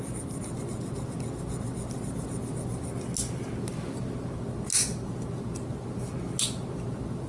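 Zero Tolerance 0630 folding knife's blade being flipped and snapping into place four times, about one and a half seconds apart, with a faint click near the end. Its ball detent has just been lubricated with Blue Lube.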